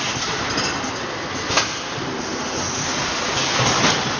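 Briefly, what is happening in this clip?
Automatic carton packing line running: machinery and conveyor clattering steadily, with short hisses of air and a few sharp knocks.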